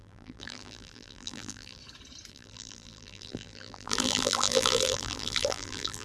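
Water running from a stone spring fountain's spout into a plastic bottle as it is filled. The splashing starts suddenly about three and a half seconds in and is the loudest sound; before it, only faint bird chirps.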